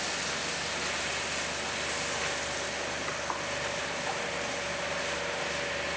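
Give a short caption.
Rice vermicelli noodles sizzling as they fry in a pan over a gas burner, a steady sizzle with a few sharp clicks, likely from the spatula against the pan.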